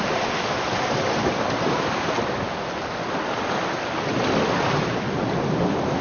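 Steady rush of sea water and waves streaming past a sailboat's hull under sail in rough conditions, with wind buffeting the microphone.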